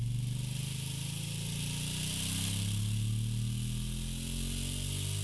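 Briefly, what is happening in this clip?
2016 Honda CRF1000L Africa Twin's 998 cc parallel-twin engine running on a dynamometer through its stock silencer, a steady drone with engine speed creeping slowly upward, over a steady hiss.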